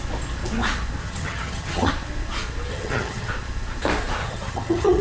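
Yellow Labrador retriever during rough play: scattered scuffling noises and a short, soft whine about halfway through.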